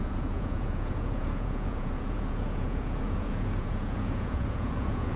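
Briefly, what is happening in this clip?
Car driving along a highway: a steady rumble of tyres and engine.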